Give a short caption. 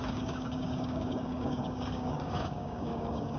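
Cabin noise of a NABI 45C-LFW articulated transit bus under way, with its Cummins Westport ISL G natural-gas engine and Allison B400R automatic transmission running steadily.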